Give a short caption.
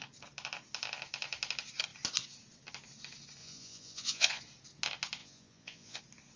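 Foamboard parts being handled, pressed together and glued with a hot glue gun.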